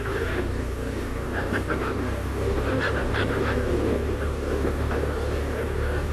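BMW motorcycle riding slowly on a wet, muddy dirt road: a steady low engine hum under muffled rumble on the microphone, with a few short scratchy ticks about two and three seconds in.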